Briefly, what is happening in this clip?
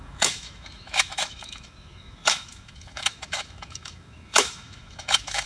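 Spring-powered, hand-cocked airsoft Uzi firing single shots.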